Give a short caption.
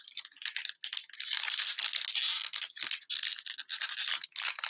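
Plastic wrappers of Panini Mosaic football cello packs being torn open and crinkled by hand, in repeated stretches of rustling and tearing separated by short pauses.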